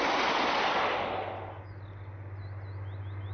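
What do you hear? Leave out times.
Countrylink XPT passenger carriages rushing past.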